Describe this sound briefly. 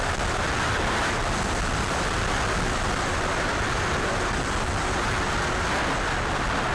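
Onboard recording from an RC airplane on its landing approach: a loud, steady rush of air and propeller noise with a faint steady hum underneath.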